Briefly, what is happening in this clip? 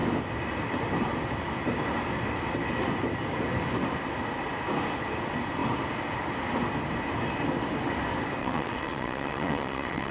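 Electric local train running, heard from inside the driver's cab: a steady rumble of motors and wheels on the rails.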